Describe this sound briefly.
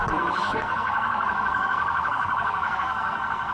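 Emergency vehicle sirens sounding steadily without a break.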